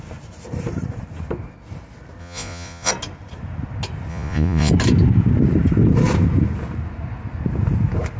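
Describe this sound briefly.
A socket, extension and long bar being worked under a van against a seized DPF fuel vaporizer fitting that will not undo. It gives a few sharp clicks and knocks and rough scraping.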